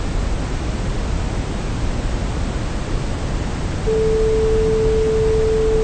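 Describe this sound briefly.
Steady broadcast static hiss.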